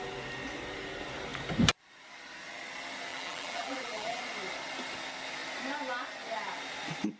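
Handheld hair dryer running steadily, a rushing blow of air over a faint motor hum, as it is used to blow-dry and straighten hair. A sharp click about one and a half seconds in, and the dryer sound stops suddenly near the end.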